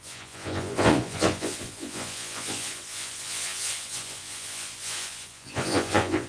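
Kitchen clatter: a few knocks and rattles about half a second in and again near the end, like a cupboard or door being handled and pots knocking, over a steady hiss.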